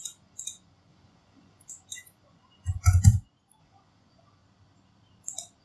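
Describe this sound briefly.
Computer mouse clicking in short irregular runs, about a dozen faint clicks in all.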